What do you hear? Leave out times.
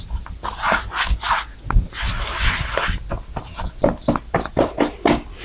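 Bare hands brushing and patting over clothing, a jeans waistband and a top: faint, soft fabric rustles and swishes.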